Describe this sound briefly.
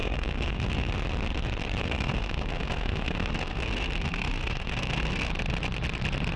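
Falcon 9 first-stage rocket engines during ascent: a steady rumble with a hiss.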